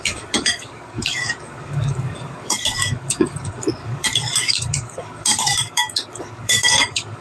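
Close-up eating sounds: a metal spoon clinking against a ceramic bowl, and wet chewing and lip-smacking while fish is eaten with the fingers. There are a few sharp clinks at the start and one near the end.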